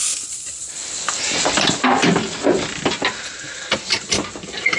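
Short hiss of a WD-40 aerosol can spraying onto the handbrake drum, then a run of sharp clicks and clunks in the cab as the handbrake is let off.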